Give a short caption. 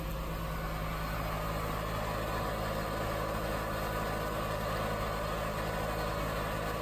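John Deere 6430 tractor's diesel engine running steadily under load while pulling a plough through soil.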